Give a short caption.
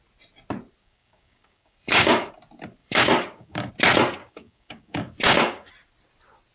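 Nail gun firing nails into cedar picket boards.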